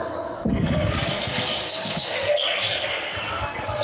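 A basketball bouncing on a hardwood gym floor. The first bounce is loud and sudden, about half a second in, and is followed by more bounces. Sneakers squeak on the court throughout.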